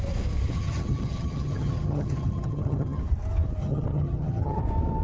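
Mine-train roller coaster running along its track: a steady low rumble of the cars and wheels, with wind buffeting the microphone. Thin, drawn-out wheel squeals ride over it, one held for a couple of seconds early on and another rising in pitch from a little past the middle.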